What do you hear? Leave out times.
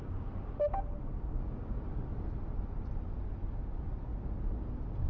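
Steady low road and engine rumble inside the cabin of a Mercedes E450 cabriolet cruising at about 50 km/h, with its 3.0-litre turbo inline-six at around 1,800 rpm.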